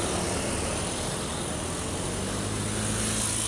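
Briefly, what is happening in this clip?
Street traffic heard from a moving bicycle: motorbikes and cars running close alongside, under a steady rush of wind on the microphone.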